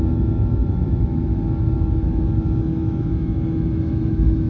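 Boeing 737-800's CFM56 turbofan engine heard from inside the cabin as the airliner rolls along the runway: a steady low rumble with a hum of steady tones over it.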